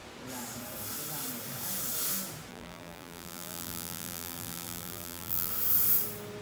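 Dental air syringe blowing compressed air during root canal treatment: a hiss of about two seconds, then a shorter, louder one near the end.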